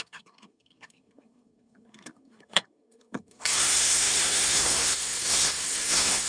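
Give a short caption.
Power grinder with a flap wheel sanding a metal chainsaw bumper spike, running in two long stretches, each starting with a quick rising whine as the motor spins up. Clicks and knocks of tools being handled come in between.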